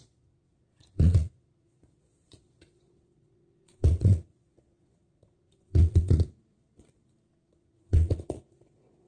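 A small plastic bottle being flipped and landing four times, about two seconds apart. Each landing is a quick clatter of two or three knocks as it hits and bounces on a hard surface.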